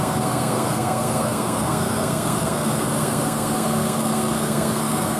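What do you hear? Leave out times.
New Holland CS6050 combine harvester at work.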